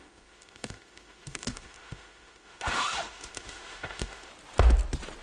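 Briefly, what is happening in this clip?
Footsteps in snow and rustling of nylon camping gear as a stuff sack is picked up and handled.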